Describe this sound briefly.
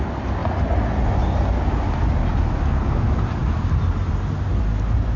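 Steady road traffic and wind noise.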